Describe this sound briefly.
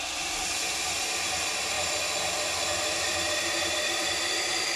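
Variable-speed belt grinder running with a 120-grit belt while a 1095 steel knife blade is ground against it to form the cutting edge.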